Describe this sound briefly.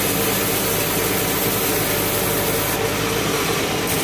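Sawmill band saw running and cutting lengthwise through a cempedak log, a loud, steady machine noise with a steady hum.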